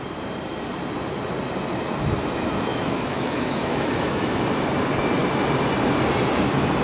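A steady rumbling hiss with a low hum, growing a little louder toward the end.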